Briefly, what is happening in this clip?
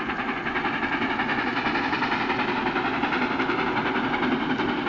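Steam train passing: a steady, even rush of wheel and rail noise with no breaks.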